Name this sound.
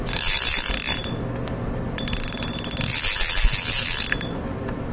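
fishing reel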